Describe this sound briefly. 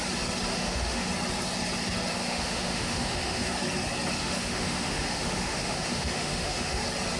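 Microwave oven running with its cover off: a steady hum from the high-voltage transformer and the cooling fan, with the refitted magnetron working and heating a cup of water.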